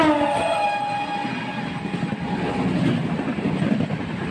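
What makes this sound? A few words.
train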